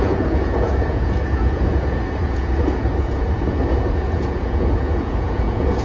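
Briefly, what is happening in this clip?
Interior running sound of a JR East E233-5000 series electric commuter train under way.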